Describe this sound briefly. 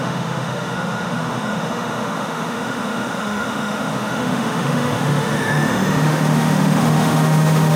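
GWR Class 165 Thames Turbo diesel multiple unit pulling away, its underfloor diesel engines humming and growing louder as it gathers speed and draws past.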